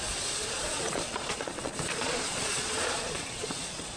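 BMX bike rolling fast around a concrete bowl: a steady rolling hiss from the tyres on the concrete, with a few light knocks along the way.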